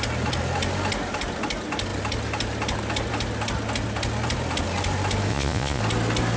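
Diesel tractor engines running hard, with a steady low hum and an even, rapid knocking of about five sharp clicks a second; the tractors are chained together pulling against each other.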